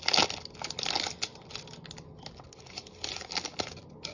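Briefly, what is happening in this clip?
Foil wrapper of a Pokémon TCG booster pack crinkling and tearing as it is pulled open by hand.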